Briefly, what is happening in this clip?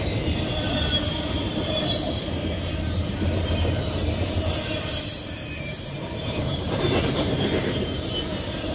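Double-stack intermodal freight train passing close by, its steel wheels rumbling steadily on the rails, with thin high wheel squeals sliding in pitch now and then.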